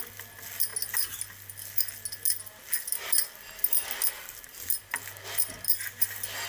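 Steel spoon scraping and clinking irregularly against a steel bowl while stirring grated bottle gourd and flour into a thick, damp mix.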